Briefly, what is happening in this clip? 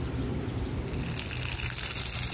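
Water gushing under pressure from an outdoor spigot on a post and spraying onto the ground.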